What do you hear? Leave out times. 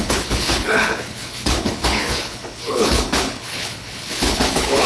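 Gloved punches landing on a hanging heavy bag.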